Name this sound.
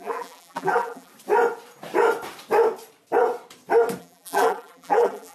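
dog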